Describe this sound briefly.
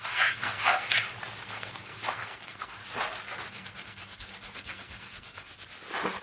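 Hands scrubbing shampoo lather into wet hair and scalp: a wet, crackling foam noise in quick repeated strokes.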